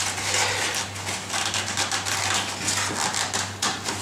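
Foamboard and depron parts of a model jet rubbing and creaking against each other as a tight-fitting nose section is worked into the fuselage by hand: a run of small, irregular crackles and scrapes, with one sharper click near the end.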